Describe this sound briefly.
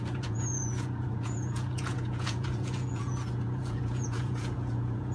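Puppies moving about on newspaper, with paper rustling and scratching, and a few short high-pitched squeaks that fall in pitch. A steady low hum runs underneath.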